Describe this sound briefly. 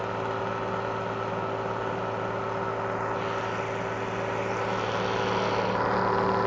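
BM Volvo S950 combine harvester's 120 hp Volvo Penta diesel engine running at a steady speed with a rasping exhaust.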